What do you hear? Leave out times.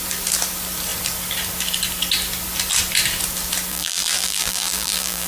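Foil wrapper of a Panini Contenders football card pack being torn open and crinkled.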